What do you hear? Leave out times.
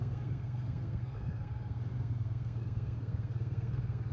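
Tata 407 4x4 light truck's diesel engine running steadily as the truck drives over a rough dirt and gravel track, with stones clattering under the tyres.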